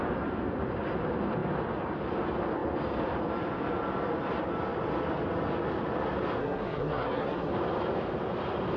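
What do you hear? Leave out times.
Twin GE CF6 turbofan engines of a Boeing 767-300ER airliner on final approach.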